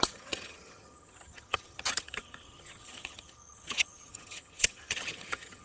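Footsteps and rustling on dry ground: scattered crackling clicks and short rustles, a few sharper ones near the middle and end, over a faint steady high hum.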